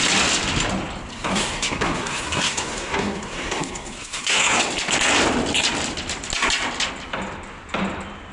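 Old green tarpaulin being handled: rough rustling and dragging swells with scattered knocks and clicks.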